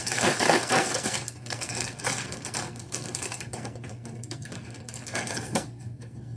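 Clear plastic bag crinkling as the bagged plastic parts runner of a Gundam model kit is handled. Loudest in the first two seconds, then thinner, with one sharp click near the end.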